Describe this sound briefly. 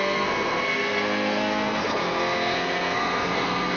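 MINI Challenge race car's engine heard from inside the cockpit at racing speed.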